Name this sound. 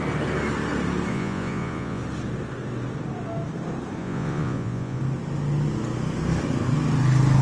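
traffic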